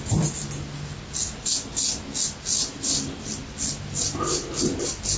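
Shavette straight razor with a Feather Pro Guard blade scraping stubble on the neck in short, faint strokes, about two or three a second.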